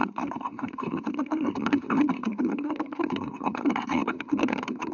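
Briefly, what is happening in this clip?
Power tools working wood.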